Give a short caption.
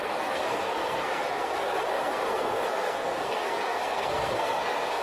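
Electric-hauled freight train of empty flat wagons rolling past at speed, a steady noise of wheels running on the rails.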